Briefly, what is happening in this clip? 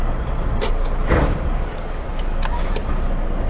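Semi-truck diesel engine running at low speed, heard inside the cab while the tractor backs slowly.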